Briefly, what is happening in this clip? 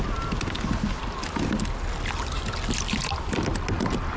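Water splashing and irregular knocks as a landing net is swept through shallow water beside a kayak, scooping for herring.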